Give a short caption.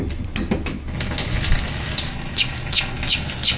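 An aluminium pot knocks a few times as it is set down.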